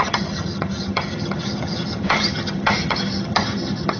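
Chalk on a chalkboard as a line of words is written: irregular sharp taps and short scratches as the chalk strikes and drags across the board, a dozen or so strokes.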